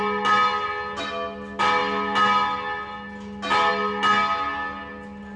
Cogollos Vega - Andalousie
Église de l'Annonciation
Granada, Andalucía, España, August 2015